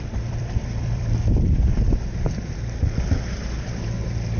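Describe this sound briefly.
Small boat's outboard motor running steadily at trolling speed through a choppy sea, with wind buffeting the microphone.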